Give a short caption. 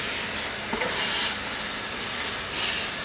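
A train of passenger coaches rolls slowly past.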